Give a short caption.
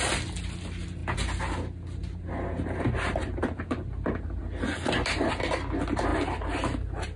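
Clear plastic shrink-wrap being torn and peeled off a cardboard box, crinkling and rustling irregularly, with occasional sharp knocks and taps as the box is handled.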